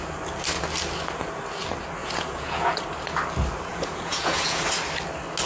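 Close-miked chewing of a mouthful of chicken sandwich: scattered soft wet smacks and clicks, with a low bump a little past halfway.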